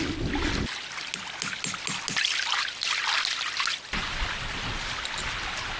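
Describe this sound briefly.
Wet clay being pressed and worked by hand.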